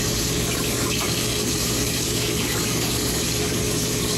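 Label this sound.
water tap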